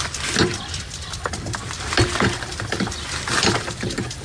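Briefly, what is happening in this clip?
Jack being worked to raise a mobile home's frame.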